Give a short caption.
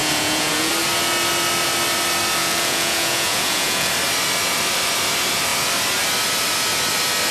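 MGB B-series four-cylinder engine with a crossflow head, running on an engine dynamometer.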